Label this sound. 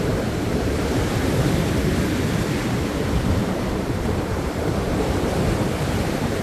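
ocean waves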